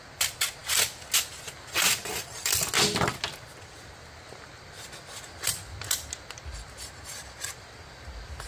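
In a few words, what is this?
rooster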